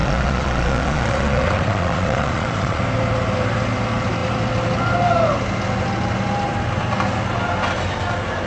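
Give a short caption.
Diesel engines of road-works machines, a small road roller and a wheel loader, running and moving at low speed.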